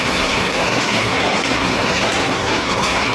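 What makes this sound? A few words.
room ambience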